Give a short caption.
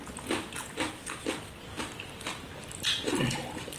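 Close-up wet chewing and lip-smacking of a person eating curd rice by hand, mixed with squishing from fingers mashing the soft rice on a banana leaf. The smacks come irregularly, a few louder than the rest.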